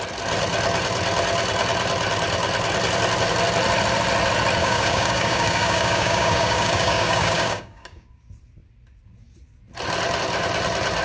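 Consew CN2053R-1A industrial zigzag sewing machine running and stitching zigzag through fabric. It makes one steady run of about seven seconds, stops, then starts again about two seconds later.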